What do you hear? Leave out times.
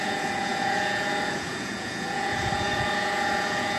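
A steady machine drone of a few held tones over background noise. It fades briefly a couple of times and returns.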